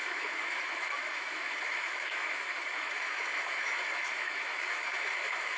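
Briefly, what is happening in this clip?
Steady rain, an even hiss flecked with small drop ticks.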